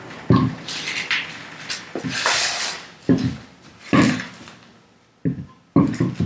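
A car wheel being lifted and worked onto the hub's wheel studs: irregular knocks and scrapes of the tire and steel rim against the hub, in short bursts with pauses between.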